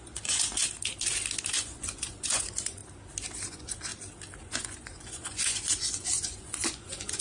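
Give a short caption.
Clear plastic film and adhesive tape being peeled off a smartphone's screen assembly and crinkled by hand. It gives irregular sharp crackles and clicks.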